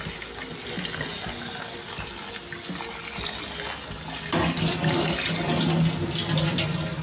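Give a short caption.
Water pouring and splashing into a sink as hot cooking water is drained from a pan of instant noodles and the noodles are rinsed with cold water.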